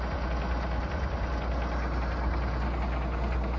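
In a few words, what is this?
tractor engine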